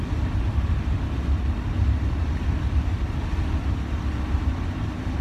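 Pickup truck driving, heard from inside the cab: a steady low rumble of engine and road noise.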